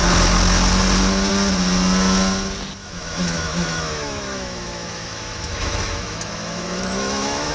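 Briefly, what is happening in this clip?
Onboard sound of an IndyCar's Honda 2.2-litre twin-turbo V6 running flat out in top gear.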